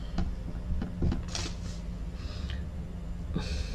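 A few light knocks of a clear acrylic stamp block being inked on a pad and set down on card, the loudest about a second in, with three short hissy breaths.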